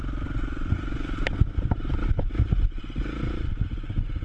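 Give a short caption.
Enduro motorcycle engine running as the bike rides along a rocky trail, with frequent knocks and rattles over the stones.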